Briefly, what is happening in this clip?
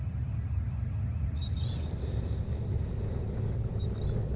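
Steady low rumble.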